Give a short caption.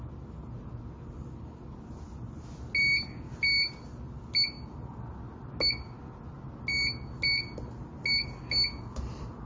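Pro-face GP2600-TC11 industrial touch panel's buzzer giving short beeps, about a dozen at uneven intervals, one for each press of an on-screen button: the touch screen is registering input.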